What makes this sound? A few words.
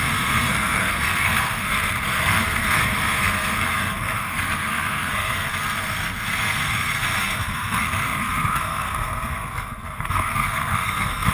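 wind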